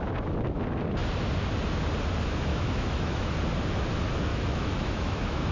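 Floodwater released from a dam rushing down a concrete spillway channel in a loud, steady roar of white water. About a second in, the rush turns brighter and hissier.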